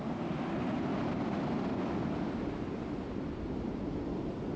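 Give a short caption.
Ocean surf and wind, fading in from silence and rising and falling in slow swells.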